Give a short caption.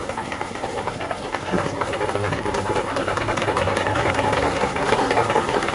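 LG Fuzzy Logic TurboDrum top-loading washing machine running faintly.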